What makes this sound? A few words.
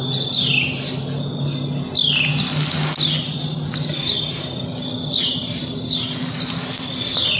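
bird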